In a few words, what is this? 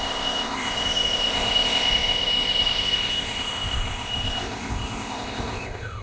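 leaf blower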